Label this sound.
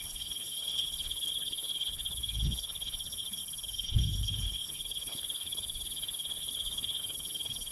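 crickets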